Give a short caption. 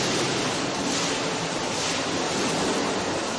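Steady, loud industrial noise of an ERW tube mill production line running.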